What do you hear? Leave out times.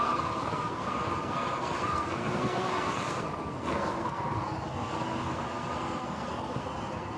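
Sur-Ron electric dirt bike riding along an asphalt path: the electric motor's whine rises and falls with speed over steady tyre and wind noise.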